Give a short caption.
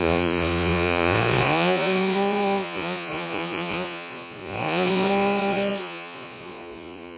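Stihl MS 390 two-stroke chainsaw with a freshly dual-ported muffler, revved to full throttle and dropped back to idle several times.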